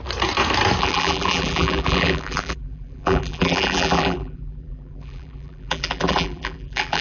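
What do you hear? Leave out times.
Office supplies being set into clear hard-plastic drawer organizers.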